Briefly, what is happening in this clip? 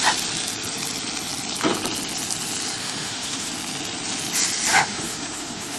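Burger patties sizzling and frying in a cast-iron skillet on a propane camp stove, with a few sharp metal clinks of a plate and spatula against the pan.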